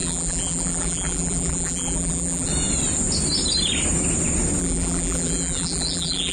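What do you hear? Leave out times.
Crickets trilling steadily and high.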